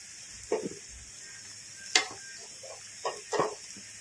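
Steel spatula scraping and knocking against an iron frying pan several times, over a faint sizzle of gram-flour-battered Malabar spinach leaf fritters shallow-frying in oil.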